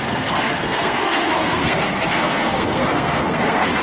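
Red Arrows BAE Hawk T1 jet at full power, its Adour turbofan making a loud, steady rushing jet roar as it pulls up through a low roll, the sound swelling slightly.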